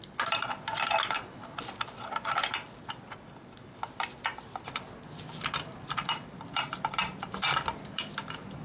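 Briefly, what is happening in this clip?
Metal shift fork and shift rail clinking and tapping against the aluminium top cover of a Borg Warner T5 transmission as they are handled and fitted together, in many small, irregular clicks, some in quick clusters.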